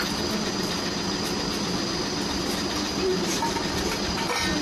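Steady hissing background noise, with a single sharp clink about four and a half seconds in.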